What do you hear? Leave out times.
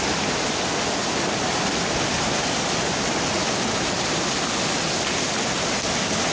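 Steady rush of a swollen, muddy river in flood after heavy rain, the fast water churning white around a concrete bridge pier.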